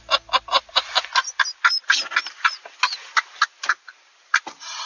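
A man laughing uncontrollably in rapid, gasping bursts, fast at first, then slowing and stopping near the end: the pathological laughter of pseudobulbar affect.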